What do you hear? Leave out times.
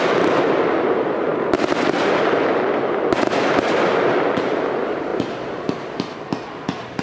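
Firework cakes firing a dense barrage of overlapping shots and crackling bursts.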